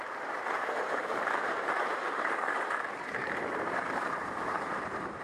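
Steady, muffled rushing of downhill skiing: skis sliding over snow mixed with wind over a body-worn camera.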